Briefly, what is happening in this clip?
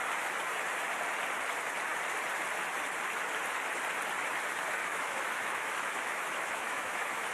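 A large audience in a big concert hall applauding steadily, a sustained ovation that keeps up at an even level throughout.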